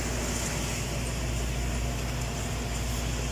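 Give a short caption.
Steady low hum of a shop's background noise.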